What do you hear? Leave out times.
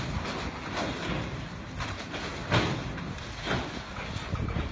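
Long-reach excavator's diesel engine running steadily while its arm tears into a building, with repeated crashes and clatter of falling concrete and debris over the top, about half a dozen of them sharp and loud.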